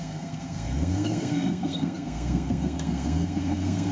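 Jeep engine revving under load on a rock climb. Its pitch rises about a second in and stays louder, with the revs going up and down after that.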